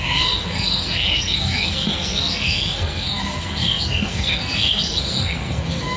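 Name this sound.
bird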